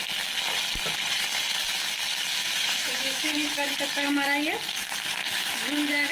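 Curry leaves sizzling in hot oil with mustard seeds and dried red chillies in a small tadka (tempering) pan, stirred with a spoon: a steady frying sizzle that stops abruptly near the end.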